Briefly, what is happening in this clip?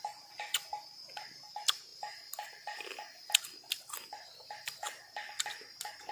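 Chewing of crunchy unripe oleaster (nhót) fruit close to the mouth.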